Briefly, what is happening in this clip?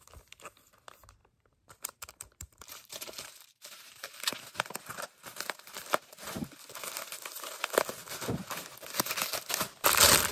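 Clear plastic wrapping and photocard sleeves crinkling and tearing as they are opened and handled.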